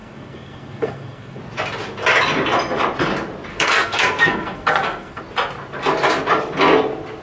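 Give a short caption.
Metal clanks and rattles of a 1965 Ford F100 pickup's tailgate being unlatched and let down.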